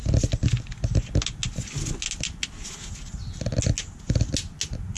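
Orange plastic ratchet brake hose clamp clicking as it is squeezed shut on a flexible brake hose. There are two runs of sharp clicks, about one and a half seconds in and again near the end, over a low handling rumble at the start.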